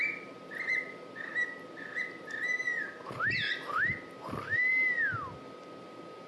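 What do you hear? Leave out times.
Cockatiel warbling and whistling: a long run of short chattering notes in phrases, with a few sweeping up-and-down whistles. A faint steady tone hums underneath.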